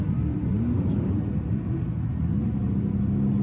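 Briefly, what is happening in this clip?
Loud vehicle engines running, revving up and down in pitch now and then.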